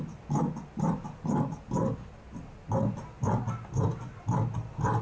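Large dressmaking shears snipping through cloth in a steady run of cuts, about two a second, with a brief pause a little past halfway.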